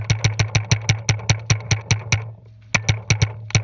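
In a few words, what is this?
paintball marker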